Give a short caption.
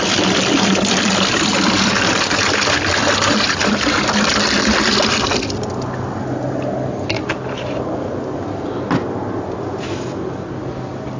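Water pouring from a plastic jug into a plastic bucket of dry brine mix, splashing as the bucket fills.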